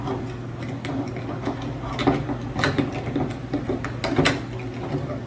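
Small hardware clicking and tapping against acrylic robot-arm panels as nuts and bolts are handled and fitted by hand: light irregular clicks, with two sharper clacks around the middle and about four and a half seconds in.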